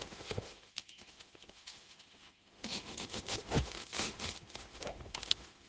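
Rustling and crackling of forest undergrowth, with scattered small snaps, a busier stretch in the middle and one sharper snap near the end.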